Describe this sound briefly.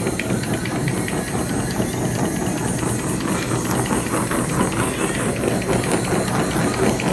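Handheld gas blowtorch burning with a steady hiss as its flame is passed over wet acrylic pour paint to bring up cells.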